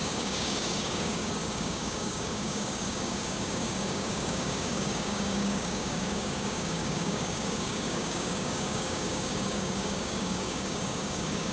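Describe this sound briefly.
Amada FO CO2 laser cutting machine cutting steel plate: a steady, loud rushing noise with a low hum and a faint steady tone.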